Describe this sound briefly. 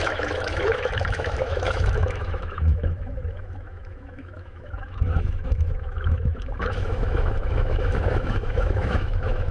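Boat motor and rushing water heard through an underwater camera.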